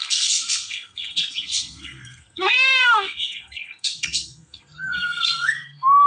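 Caged Indian ringneck parakeet calling: scattered chirps, then a mimicked cat meow about two and a half seconds in. Two rising whistles follow after the middle, and a rapid run of sharp squawks comes near the end.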